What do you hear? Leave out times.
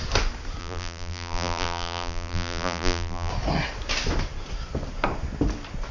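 Scattered knocks, rustles and light thumps of someone moving about a cluttered room and handling junk, over a low rumble of body-worn camera handling noise.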